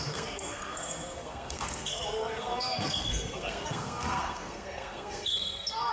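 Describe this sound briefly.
Basketball bouncing on a hardwood court during play, with sneakers squeaking and players calling out, echoing in a large sports hall.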